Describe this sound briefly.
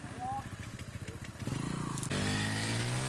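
Twin-shock trials motorcycle engine running unevenly at low revs as the bike is ridden through a hillside section.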